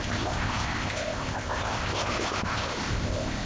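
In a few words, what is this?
ocean waves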